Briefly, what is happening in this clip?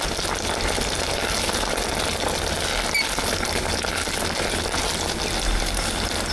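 A spatula stirring a thick corn and cream sauce as it simmers in a pot: soft, wet scraping with scattered small pops and clicks.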